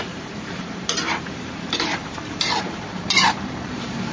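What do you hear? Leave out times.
A spatula scraping and clacking against a wok while stirring pork intestines in adobo sauce.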